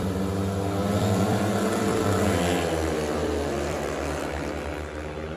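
Four speedway motorcycles, 500 cc single-cylinder methanol engines, revving hard and accelerating away from the start gate. The sound is loudest about one and a half seconds in, then fades as the bikes pull away toward the first bend.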